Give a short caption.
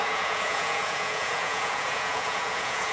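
Large band saw running and ripping lengthwise through a log: a loud, steady rasping noise with a constant high tone.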